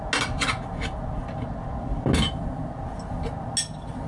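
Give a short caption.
Air compressor running steadily while air is fed through a gauge chuck into a motorcycle tyre on an alloy rim.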